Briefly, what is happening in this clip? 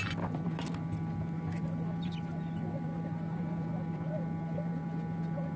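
A few sharp clicks and taps from handling a phone circuit board and tools on a workbench.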